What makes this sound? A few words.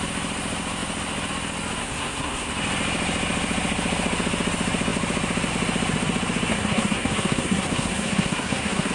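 band sawmill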